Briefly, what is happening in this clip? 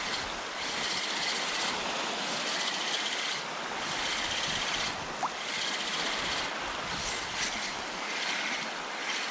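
Small waves lapping in shallow coastal sea water.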